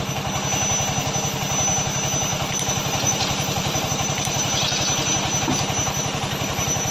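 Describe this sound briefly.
Homemade cement mixer's engine running steadily, with a few short knocks and scrapes as wet concrete is tipped from a bucket into a steel mould.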